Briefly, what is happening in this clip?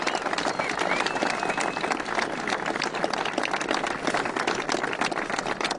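A crowd applauding with many hands clapping, voices and a few calls mixed in.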